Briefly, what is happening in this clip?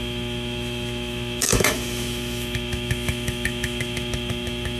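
Steady electrical hum with faint, rapid light taps of a stiff brush stippling texture onto a wooden decoy.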